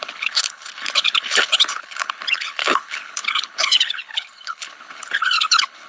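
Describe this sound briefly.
Scraping and crunching of dry dirt and gravel being dug out of a footing hole by hand, in short irregular strokes.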